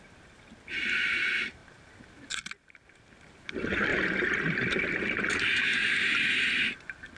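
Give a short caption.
Underwater breathing through a scuba regulator: three bursts of hissing and bubbling with quiet gaps between them.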